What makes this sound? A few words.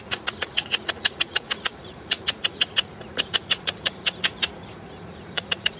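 nestling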